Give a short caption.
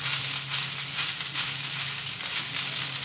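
Rice sizzling as it is stir-fried in a wok over a gas flame, with a wooden spatula scraping and knocking against the pan many times as it turns the rice.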